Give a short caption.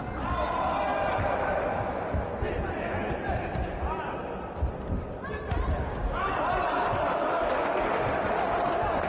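Boxing arena crowd shouting and cheering, swelling and dropping in waves, with repeated dull thuds from the action in the ring.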